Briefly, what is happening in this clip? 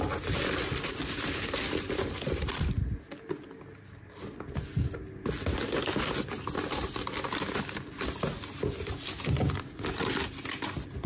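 Cardboard shipping box being opened by hand.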